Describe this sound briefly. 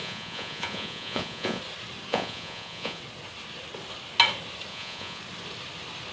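Chicken and vegetables sizzling faintly in a nonstick kadai while a spatula stirs and scrapes them, knocking against the pan at irregular moments.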